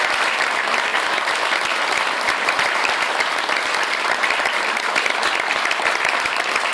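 Audience applauding steadily: dense clapping from many hands in a hall.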